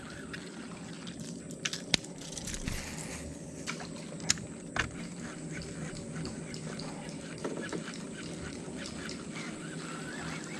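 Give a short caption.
Water trickling and lapping around the hull of a small boat moving slowly along a creek, over a steady low hum.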